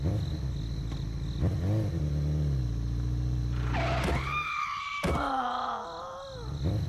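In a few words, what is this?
rooster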